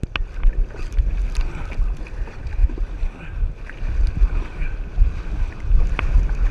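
Kayak paddling on choppy sea: water splashing from paddle strokes and the hull, with scattered sharp splashes and knocks. Wind buffets the camera microphone in gusts with a low rumble.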